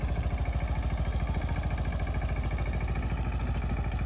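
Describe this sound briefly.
Mahindra Yuvraj 215 NXT mini tractor's single-cylinder diesel engine running steadily under load, driving a rear rotavator that tills the soil.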